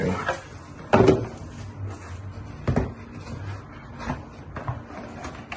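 Rolex watch boxes being unpacked by hand: green inner boxes sliding out of their cardboard outer boxes. There is a series of short knocks and scrapes of box against box and lid, the loudest about a second in.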